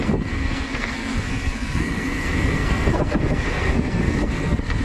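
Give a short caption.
Mountain bike riding down a dirt trail: a steady rush of wind rumble on the microphone, with tyre noise and frequent short rattles and knocks over bumps.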